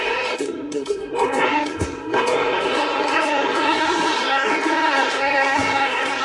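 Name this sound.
train horn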